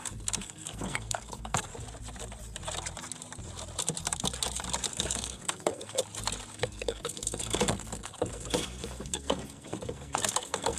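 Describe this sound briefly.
Rapid, irregular clattering, scraping and clicking as a wire-mesh crab trap is handled and crabs are shaken out onto a boat deck and moved into plastic containers.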